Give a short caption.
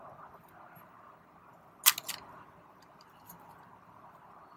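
Hand pruners snipping through fleshy malabar spinach stems.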